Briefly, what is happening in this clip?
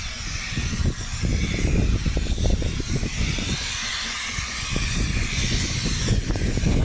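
Steam locomotive approaching, a steady hiss of steam with a low rumble, growing louder as it nears.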